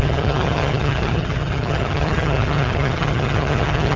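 Outdoor background noise: a steady low rumble with a fainter hiss above it.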